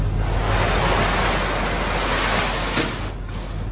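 Heavy machinery engine running steadily with a loud hiss over it. The hiss eases after about three seconds, where there is a single sharp knock.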